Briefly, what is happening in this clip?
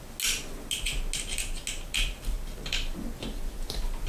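Handling noise from a scope mount being unfastened from a paintball marker's rail.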